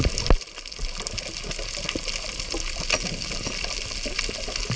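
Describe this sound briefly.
Water bubbling and sloshing as heard underwater by a diving camera.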